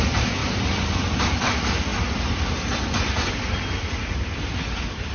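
Container wagons of a departing freight train rolling past on the rails: a steady low rumble with a few light wheel clacks over the rail joints, easing slightly as the end of the train goes by.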